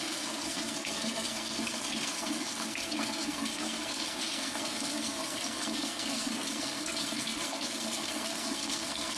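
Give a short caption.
Bathroom sink faucet running steadily, its stream splashing into the basin.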